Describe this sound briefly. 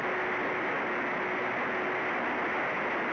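Loud steady rush of airflow heard from onboard a Twinstar RC plane.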